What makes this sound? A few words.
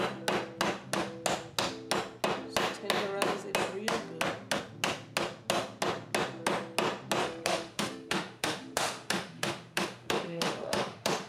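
meat tenderizer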